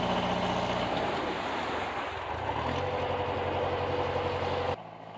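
Narrowboat's diesel engine running just after a long struggle to start, with a fault that leaves it pouring out thick exhaust smoke. The engine note shifts about one and a half to two and a half seconds in, and the sound drops suddenly quieter about four and a half seconds in.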